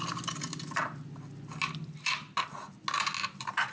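Metal spoon stirring fried-banana batter of flour and water in a glass bowl, with irregular clicks and scrapes of the spoon against the glass.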